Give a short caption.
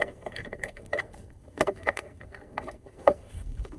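Electrical cables being fed through a rubber firewall grommet.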